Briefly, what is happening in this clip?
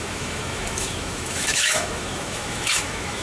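Fresh baby corn being husked by hand: irregular rustling tears of the green husks and sharp clicks.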